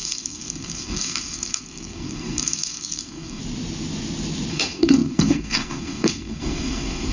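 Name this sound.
pouring powder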